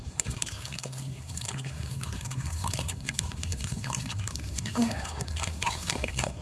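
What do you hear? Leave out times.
Small poodle-cross dog lapping water from a collapsible bowl as water trickles in from a plastic bottle: a run of quick, irregular wet laps and splashes. A steady low hum sits underneath.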